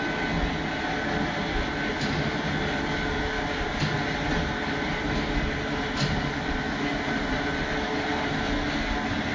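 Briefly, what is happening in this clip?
Automated hospital transport cart running along a tiled tunnel: a steady mechanical rumble with a faint high steady tone.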